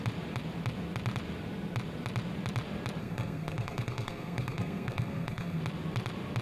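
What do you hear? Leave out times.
Small loudspeakers with dried leaves and insects lying on their cones, pulsed by Morse-code signals.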